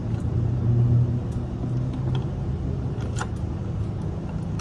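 A few light metallic clicks of a wrench working on the tractor's throttle linkage, the clearest about three and a half seconds in and just before the end, over a steady low hum.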